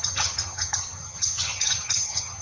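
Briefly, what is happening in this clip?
Irregular soft clicks and ticks of a pig-tailed macaque grooming a young one, picking through its fur, over a steady high-pitched whine.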